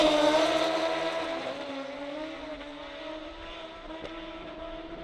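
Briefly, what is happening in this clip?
Drag-racing engines at full throttle: sport motorcycles launching and accelerating hard, their pitch climbing and dropping with each gear change, in three loud bursts with quieter engine running between.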